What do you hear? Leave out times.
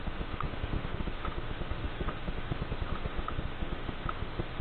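Ferry's engines running as a steady low rumble heard from inside the passenger deck, while the ship pulls away from its berth.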